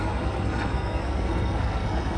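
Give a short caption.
Steady low rumble of idling city bus engines.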